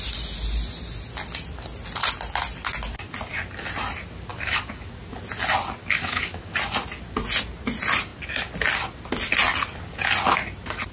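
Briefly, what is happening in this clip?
Foil powder sachet from a Popin Cookin sushi candy kit being cut open and emptied.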